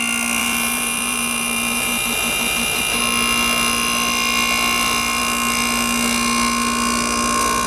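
Samsung split air conditioner's outdoor unit running on a test start: its 220 V rotary compressor and condenser fan make a loud, steady hum with a low tone and a high whine. Running after a new thermal overload protector was fitted, the sign that the protector is installed correctly. The low tone wavers briefly about two seconds in, and a mid-pitched tone joins about a second later.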